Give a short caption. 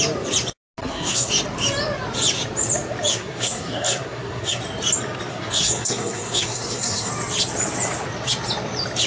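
A busy chorus of many small songbirds chirping, with quick high notes overlapping one another.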